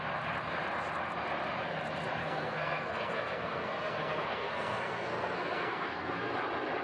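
Formation of Dassault/Dornier Alpha Jets flying past, their twin turbofan engines giving a steady, even jet noise.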